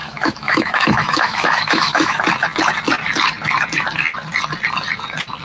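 Scattered audience applause, many separate hand claps picked up faintly, building after about a second and thinning out near the end.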